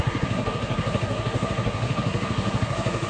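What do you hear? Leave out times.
Small boat's engine running steadily under way, an even hum with a steady whine over a low rumble.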